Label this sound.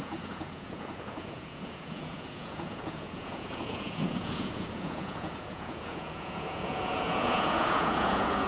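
train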